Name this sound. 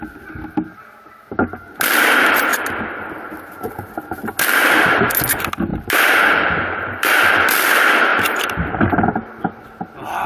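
rifle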